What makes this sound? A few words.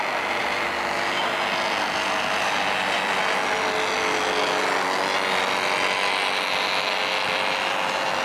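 model airplane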